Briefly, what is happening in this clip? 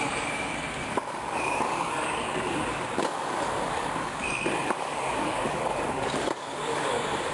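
Tennis rally.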